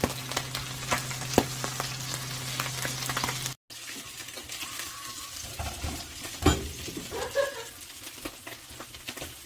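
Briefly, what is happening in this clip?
Mackerel frying in hot oil in a pan: a steady sizzle full of quick crackles and pops, over a low steady hum.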